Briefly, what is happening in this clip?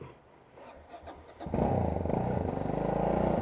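Yamaha XT660Z Ténéré single-cylinder engine running on the move, heard under a heavy rush of wind on the helmet microphone.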